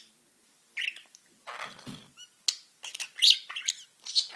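Budgerigar chattering: quick, irregular chirps and squeaky warbles in short bursts, with a longer, rougher burst about two seconds in.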